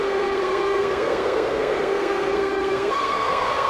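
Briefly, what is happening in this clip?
Harsh noise from a no-input mixer feeding back on itself through fuzz and reverb: a loud, dense wall of distorted hiss with two droning feedback tones, one low and one higher.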